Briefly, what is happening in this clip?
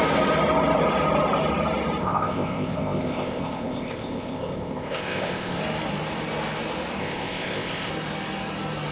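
A train passing and rumbling away, its noise fading steadily.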